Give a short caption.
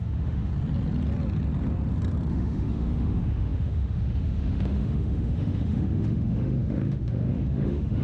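Motorcycle engines running loud and steady as a column of motorcycles rides off, with the rider's own bike closest, and engine revs rising and falling as they shift and pick up speed.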